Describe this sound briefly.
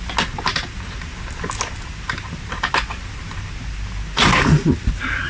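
Scattered light clicks and taps of hands handling the Feiyue FY04 RC quad bike's body shell.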